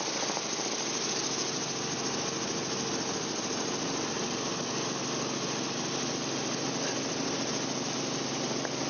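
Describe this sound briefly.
Robinson R44 helicopter in flight, heard from inside the cabin: the six-cylinder Lycoming piston engine and rotors running as a steady, loud drone with a fine rapid pulsing and a constant hiss of air.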